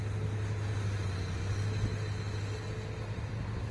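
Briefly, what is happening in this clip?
Diesel tipper truck's engine running steadily while its hydraulic hoist raises the loaded body to dump soil.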